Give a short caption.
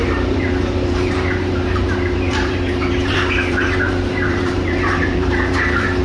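A crowded flock of young chickens calling: many short, overlapping calls throughout, over a steady low hum.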